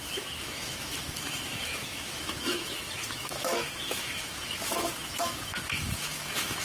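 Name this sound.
cooking utensils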